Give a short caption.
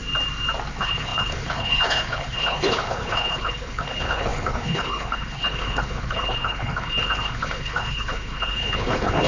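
Truck reversing alarm beeping steadily at an even rate over the low hum of the running engine, as the truck backs up to the loading dock.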